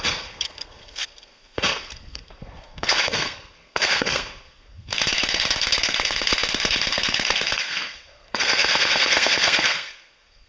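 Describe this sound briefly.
Submachine gun fire.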